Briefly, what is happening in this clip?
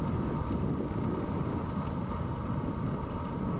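Wind rushing over the microphone of a handlebar-mounted camera on a moving road bike, with tyre and road noise.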